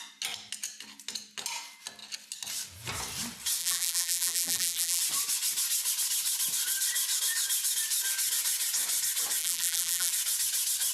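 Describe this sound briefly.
A tool scraping and rasping inside a steel bore at the hitch of a Kuhn disc mower.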